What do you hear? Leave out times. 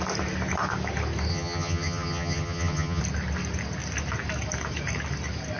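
Cats eating from plastic bowls: faint scattered chewing and lapping clicks.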